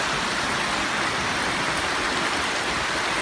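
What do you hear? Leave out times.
Shallow creek rushing steadily over rock ledges and boulders, a constant even rush of flowing water.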